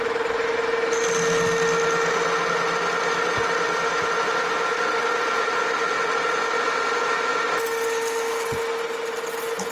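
Metal lathe running with a steady hum while the turning tool takes a cut on the spinning workpiece. The cutting sound comes in about a second in and stops near eight seconds, leaving the lathe running, with a few light ticks near the end.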